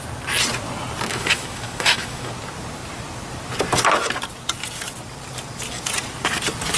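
Thin cardboard template being handled and pushed in and out of a bumper opening: scattered brief rustles and scrapes, the loudest about four seconds in and a quick cluster near the end.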